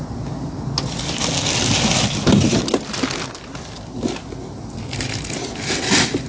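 Household items being moved and handled: rustling and clattering, with one sharp knock about two seconds in and another rustle near the end.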